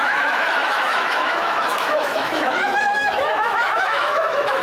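A group of people laughing and chuckling together, several voices overlapping at once.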